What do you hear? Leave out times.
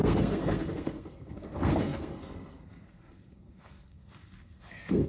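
Oak firewood blocks being dragged across a pickup truck bed with a Fiskars hookaroon and dropped out.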